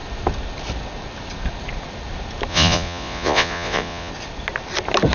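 Hooked bass landed by hand beside an aluminum fishing boat: a handful of sharp knocks and splashes at the hull, the loudest about three seconds in.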